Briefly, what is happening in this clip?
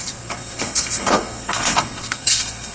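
A few sharp, separate clicks and clinks of small metal parts being handled: greased roller bearings and a washer being fitted together for a sheave's bearing assembly.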